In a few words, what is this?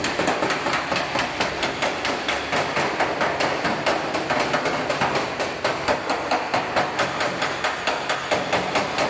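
hammer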